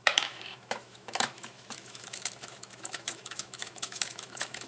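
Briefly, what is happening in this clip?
Irregular small clicks and taps of a folding multi-tool screwdriver being handled and worked on screws in a laptop's plastic chassis, with a few sharper clacks.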